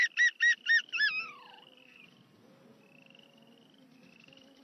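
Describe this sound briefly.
Arctic fox giving a quick run of about nine high, yapping barks.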